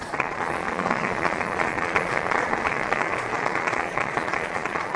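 Audience applauding: many hands clapping in a dense, even wash that swells in the first half second and then holds steady.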